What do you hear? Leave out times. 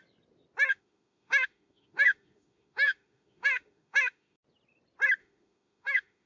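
Pied avocet calling.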